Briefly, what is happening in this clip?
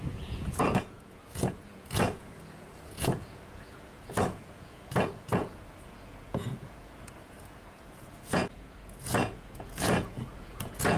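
A cleaver chopping red onion on a wooden cutting board.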